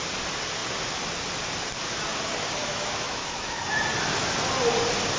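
Tukad Cepung waterfall pouring steadily, a dense, even rush of falling water.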